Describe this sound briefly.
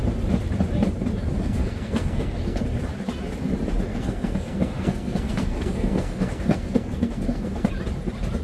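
Vintage passenger coach rolling along the track: a steady low rumble with wheels clicking over the rail joints.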